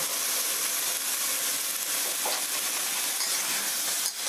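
Pork spareribs with onion and garlic sizzling steadily in a hot wok as freshly added light soy sauce cooks off in steam, stirred with a metal wok spatula.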